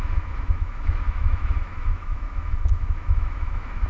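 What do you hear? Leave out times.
Wind buffeting the microphone as a hardtail mountain bike rolls down a gravel dirt road.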